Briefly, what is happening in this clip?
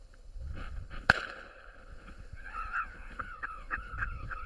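A single sharp snap or knock.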